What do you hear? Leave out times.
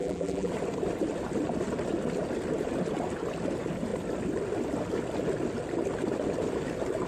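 Steady rushing of flowing water, even throughout, with no distinct strokes or rhythm.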